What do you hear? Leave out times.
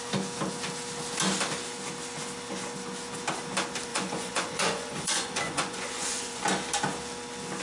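Irregular clicks, knocks and rattles of plastic and sheet-metal parts being handled and fitted on an over-the-range microwave oven.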